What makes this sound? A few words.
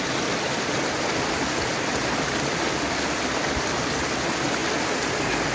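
stream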